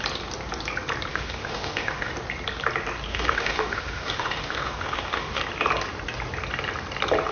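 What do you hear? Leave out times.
Water poured from a plastic watering can into the reservoir of a hydroponic planter through its filling opening.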